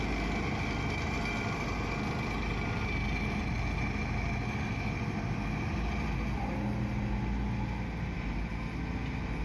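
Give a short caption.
Diesel engine of a steel-drum asphalt road roller running steadily.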